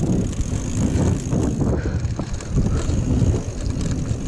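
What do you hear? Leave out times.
Commencal Meta mountain bike rolling fast over a dirt trail: a continuous rumble of tyres on loose dirt, studded with frequent small knocks and rattles from the bike, mixed with wind buffeting the microphone.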